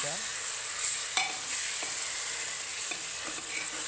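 Tomatoes, green chillies and onions sizzling in hot oil in a pressure cooker pot while a metal spoon stirs them, a steady hiss with a couple of sharp knocks of the spoon against the pot.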